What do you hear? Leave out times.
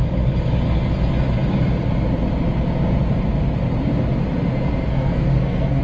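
Scania P380 dump truck's diesel engine running steadily at an even pitch.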